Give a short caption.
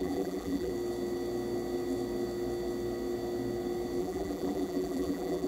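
Oven running while baking: a steady, unchanging hum with a faint high whine above it.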